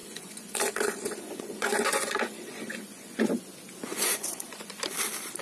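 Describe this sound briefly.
Scattered light knocks, clicks and rustles of something being handled, irregular and short.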